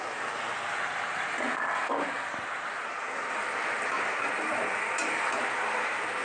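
Fish-head and spinach mix sizzling in a steel kadai as a metal spatula stirs it, with a couple of louder spatula scrapes about one and a half seconds in and a few light clicks of the spatula against the pan.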